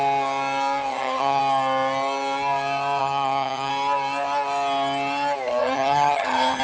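Stihl 070 two-stroke chainsaw running at high revs as it cuts along the length of a log. About five and a half seconds in, the engine's pitch dips briefly under heavier load, then picks back up.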